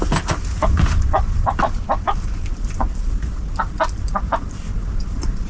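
Hens clucking in runs of short, repeated calls, one run about a second in and another around four seconds in.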